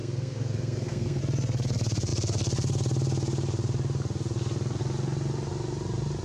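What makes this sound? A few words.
engine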